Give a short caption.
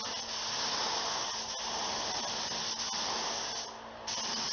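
Pro-Tek 4000 HVLP spray gun spraying base coat with a steady air hiss, run at about 25 PSI. The hiss stops briefly between passes.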